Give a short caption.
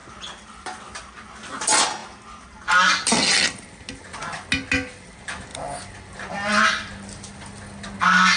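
Geese honking.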